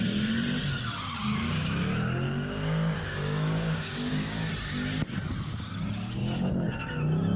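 Red Chevrolet Camaro doing donuts: the engine revs up and falls back again and again under a continuous tyre screech. There is one sharp crack about five seconds in.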